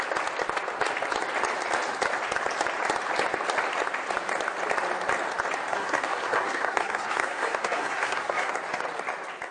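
Audience applauding, a steady dense patter of many hands clapping that fades out at the very end.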